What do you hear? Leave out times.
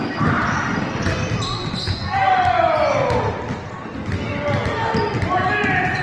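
A basketball bouncing on a hardwood gym floor during play, with many sharp bounces. Indistinct voices and shouts from players and onlookers echo in the large gym.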